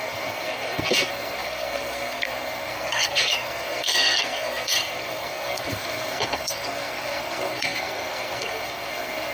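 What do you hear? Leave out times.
Spoon clinking and scraping against a plate while eating rice: about a dozen scattered short clinks and scrapes.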